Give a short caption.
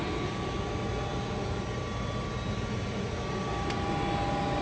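Goodman 95% AFUE gas furnace running in heat mode: a steady whir of its motors and burners with a faint constant whine.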